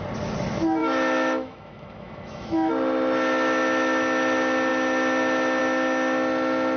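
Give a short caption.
Locomotive air horns sounding a series of long and short blasts.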